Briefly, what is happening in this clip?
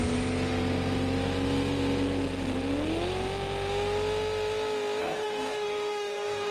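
A pulling vehicle's engine running at full throttle during a hook.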